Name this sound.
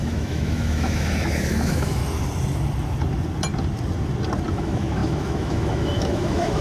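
vehicle engine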